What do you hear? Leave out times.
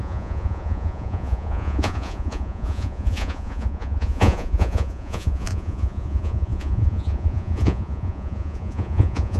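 Volkswagen Bus engine running with a steady low rumble heard inside the cabin.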